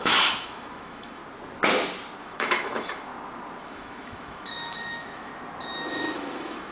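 Hard clacks of a clamp bar and fittings being set down on the black grooved catheter tray of a heat-set machine: one sharp knock, a second about a second and a half later, then a quick cluster of smaller clicks.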